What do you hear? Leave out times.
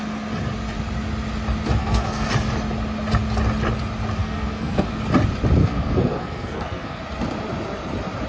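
Mack LEU garbage truck running at the curb while its split Chagnon rear-loader body packs, with a steady tone held through two long packing stretches.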